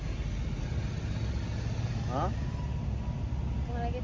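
Steady low rumble of a small car's engine and road noise, heard from inside the cabin while riding in a taxi.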